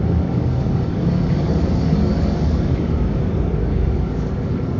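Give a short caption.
City street ambience: a steady hum of traffic with an engine-like drone underneath.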